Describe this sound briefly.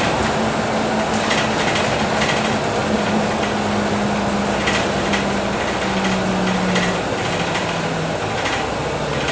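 Scania K310UB bus in motion, heard from inside the cabin: the steady drone of its five-cylinder diesel engine and tyre noise, with interior panels rattling.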